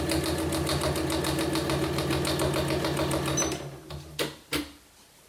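Janome Memory Craft 9900 computerised sewing machine stitching at a steady speed, a hum with a rapid, even run of needle clicks, as it sews bias-tape binding through the quilted layers. The stitching stops about three and a half seconds in, followed by two sharp clicks and then quiet.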